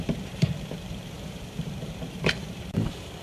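A few faint, sharp metallic clicks and a soft knock from pliers gripping and twisting a faucet's brass valve stem to work it loose, over quiet room tone.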